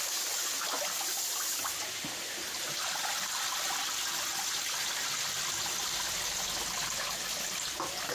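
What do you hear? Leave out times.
Water running steadily, with a few knocks and clatters.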